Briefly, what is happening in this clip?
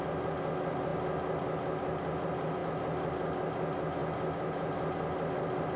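EMD GP38-2 diesel locomotive idling steadily, its two-stroke diesel engine running at an even, unchanging pitch.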